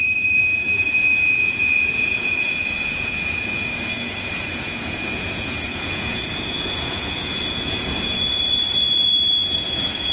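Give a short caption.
Coal hopper cars rolling past, their wheels squealing in long, high, steady tones that drift slightly in pitch over the constant rumble and clatter of steel wheels on rail.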